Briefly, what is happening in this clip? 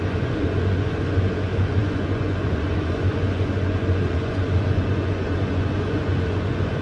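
Beef, onions and sauce simmering in an aluminium pan, a steady bubbling hiss over a low steady hum.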